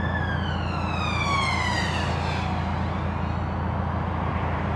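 An emergency-vehicle siren holds one pitch, then falls steadily in pitch over the first three seconds and fades. Underneath it runs the steady low drone of the narrowboat's engine, with a haze of traffic noise.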